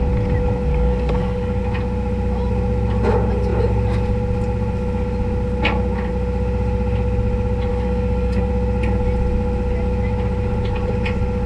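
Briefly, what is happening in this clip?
Steady low hum of a party fishing boat's engine with a constant whining tone over it, and a few short clicks and knocks scattered through.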